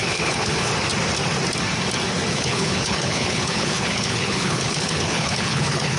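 Steady din of a pachinko parlor: a dense rattle of steel pachinko balls with many sharp clicks. A low hum grows stronger near the end.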